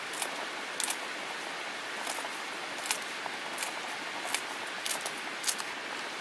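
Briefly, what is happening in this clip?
A pot of sundaeguk (Korean blood-sausage soup) boiling on a camping stove: a steady bubbling hiss with irregular small pops and clicks scattered through it.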